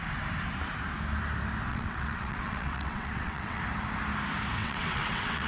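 Steady outdoor background noise: a low rumble under an even hiss, with two faint clicks, one just after the start and one about two and a half seconds in.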